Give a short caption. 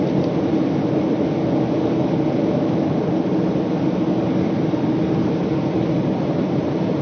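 A Jaguar driving at a steady speed: a continuous engine drone with road and tyre noise.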